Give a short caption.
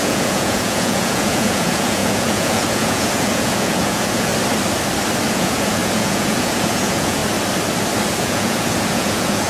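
The Rio Celeste waterfall plunging into its pool: a steady, unbroken rush of falling water.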